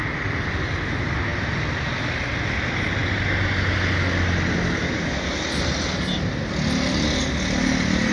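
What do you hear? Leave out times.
Steady outdoor engine and vehicle rumble with shifting low engine tones.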